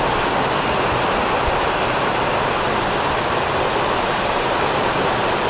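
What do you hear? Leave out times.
Steady, even hiss of background noise with no distinct game sounds or other events.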